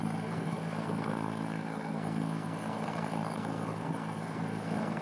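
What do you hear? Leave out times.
Military helicopter hovering low with a sling load of sandbags: a steady drone of rotor and engine made of several low, even tones, with a thin high whine on top.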